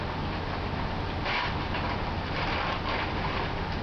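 Stiff paper wrapper of a sterile glove packet being unfolded and pulled open: a sharp crinkle about one and a half seconds in, then a run of softer rustles.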